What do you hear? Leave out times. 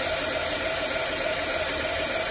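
Belt grinder with a 120-grit belt running steadily while a thin chef's knife blade is ground freehand against it with a light touch in the finish-grinding stage: a continuous grinding hiss over the motor and belt whir.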